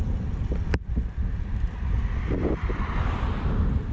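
Wind buffeting an action camera's microphone on a moving road bike, a heavy rumble with road hiss rising and falling. A sharp click about a second in.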